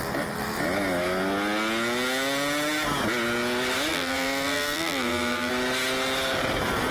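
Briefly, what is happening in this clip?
Yamaha RX-King 135cc two-stroke single-cylinder engine under riding load. It revs up through several quick gear changes, each a rising whine that drops at the shift.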